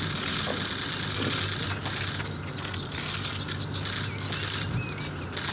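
Songbirds chirping and singing, with short whistled notes that rise and fall in the second half, over steady outdoor background noise.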